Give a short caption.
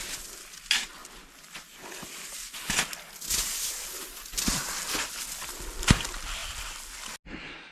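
A climber breathing hard while stabbing ice axe picks and kicking steps into soft snow.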